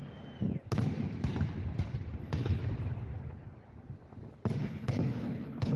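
Aerial firework shells bursting overhead: a string of sharp bangs with rumbling echoes. A quicker burst of bangs comes in the first few seconds, a lull follows, and a second cluster comes near the end.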